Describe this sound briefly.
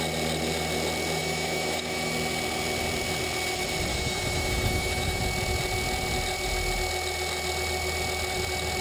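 Align T-Rex 500 RC helicopter in flight, heard from a camera on its frame: the electric motor and drive gears whine steadily under the rotor noise.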